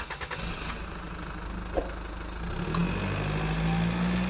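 A motor vehicle engine running, its note rising and getting a little louder from about three seconds in, with a sharp click about two seconds in.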